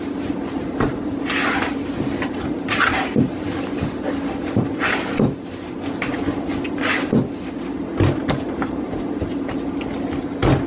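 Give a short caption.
Hands kneading and squeezing mashed potato in a plastic bowl.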